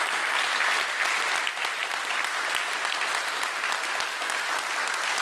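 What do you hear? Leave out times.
A group of about twenty people applauding steadily, a dense run of hand claps.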